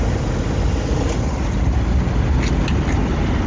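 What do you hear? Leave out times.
Compressed air hissing at a car tyre's valve as the tyre is inflated, over a steady low rumble.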